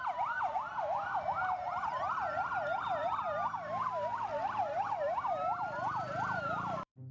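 Fire engine sirens on a line of responding fire trucks: a fast yelp sweeping up and down about three or four times a second over a slower rising and falling wail, cutting off suddenly near the end.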